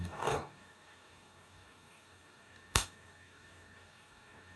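Plastic K'nex pieces being handled: a short rustling scrape near the start, then one sharp plastic click about three seconds in, the loudest sound.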